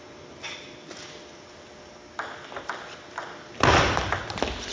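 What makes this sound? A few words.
table tennis ball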